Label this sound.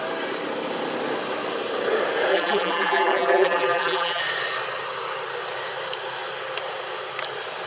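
traffic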